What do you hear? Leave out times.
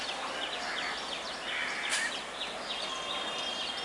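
Outdoor ambience of small birds chirping again and again over a steady background hiss of distant noise.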